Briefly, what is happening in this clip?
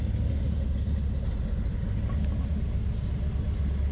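Car engines running at low speed as show cars drive out of a parking lot: a steady low rumble.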